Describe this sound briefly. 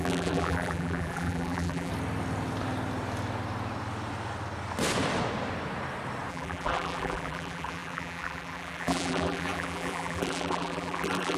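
Fireworks display.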